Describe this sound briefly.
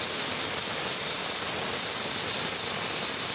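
Pressure washer spray hissing steadily as the jet hits plastic parts.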